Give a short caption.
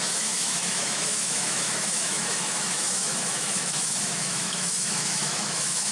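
Steady outdoor ambience.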